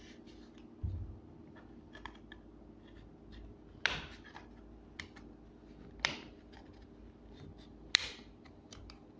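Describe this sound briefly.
Plastic case of a TV remote control being pried apart with a small flat-blade screwdriver: sharp clicks and snaps at irregular intervals, a dozen or so, as the seam is worked open. A faint steady hum runs underneath.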